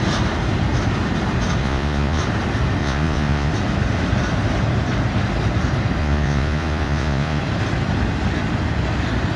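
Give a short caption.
Freight cars of a slow-moving manifest train rolling past.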